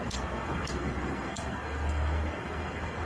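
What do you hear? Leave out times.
Sharp, light clicks of fingers and nails against steel plates and bowls while rice and curry are mixed and eaten by hand, scattered irregularly.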